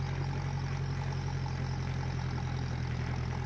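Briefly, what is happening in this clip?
Ferguson FE35 tractor's four-cylinder engine running steadily.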